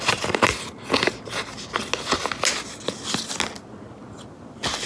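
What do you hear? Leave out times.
A paper sleeve being handled and opened and a card ticket drawn out of it: irregular paper rustling and crinkling with sharp crackles.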